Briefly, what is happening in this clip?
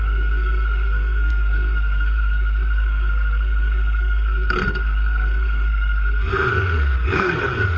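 Single-seater race car's engine heard onboard: idling steadily.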